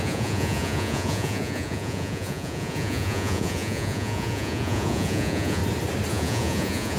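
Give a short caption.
A Florida East Coast freight train's hopper cars passing close by at speed: a steady, loud rumble and clatter of steel wheels on the rail.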